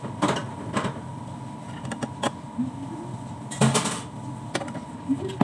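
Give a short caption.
Bubble-tea making at a counter: a metal bar spoon clinking against plastic shakers, cups and shakers knocked down on the counter, and tea poured into a cup.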